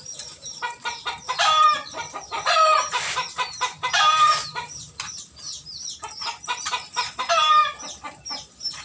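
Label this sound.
chicken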